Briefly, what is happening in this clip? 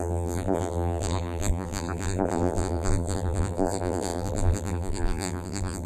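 Baby macaque sucking at a small plastic drink bottle.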